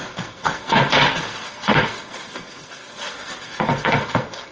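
Paper towel patting raw salmon fillets dry against a wooden cutting board: several soft, irregular dabbing thumps with a papery rustle.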